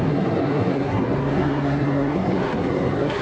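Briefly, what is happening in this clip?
ATV engine running steadily while riding on a gravel road, with tyre and road noise.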